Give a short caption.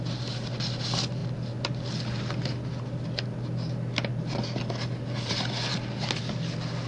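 Soft rustling, sliding and small taps of paper cards and envelopes being handled and turned, over a steady low hum.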